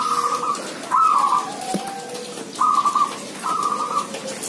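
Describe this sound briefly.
Caged zebra doves cooing, several birds calling back and forth.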